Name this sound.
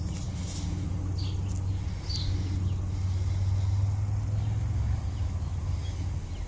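wind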